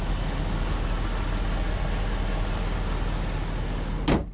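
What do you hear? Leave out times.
Ford 6.7 L Power Stroke V8 diesel idling with the hood open.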